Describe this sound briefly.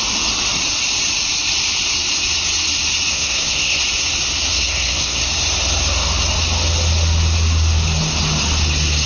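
Two battery-powered TOMY Plarail toy steam trains running on plastic track, their small motors whirring while the built-in clickers tick rapidly and steadily as they move.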